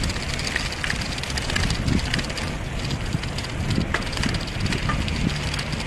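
Footsteps on a paved path at a walking pace, a step about every two-thirds of a second, over a low rumble of wind on the microphone.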